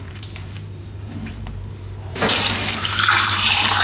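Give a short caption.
A knife scraping along the skin of a seer fish in quick scratchy strokes.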